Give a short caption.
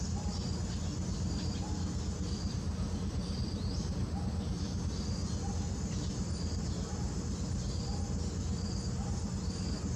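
Insects chirping in an even, unbroken rhythm over a steady low rumble, with a few faint high whistles now and then.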